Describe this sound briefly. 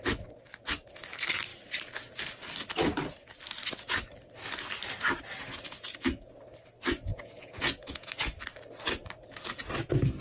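Slime being squeezed and worked by hand, giving a dense run of irregular sticky crackles, pops and snaps, with plastic crinkling. A faint steady hum runs underneath.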